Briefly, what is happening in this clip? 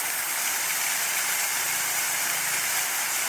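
Fountain jets spraying and splashing back into the pool: a steady, even hiss of falling water.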